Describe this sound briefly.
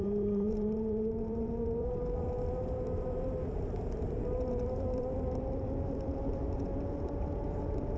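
Electric bike motor whining while riding.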